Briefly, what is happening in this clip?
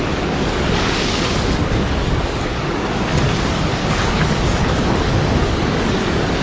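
Ocean surf washing over black volcanic rocks, swelling and easing now and then, with wind buffeting the microphone in a steady low rumble.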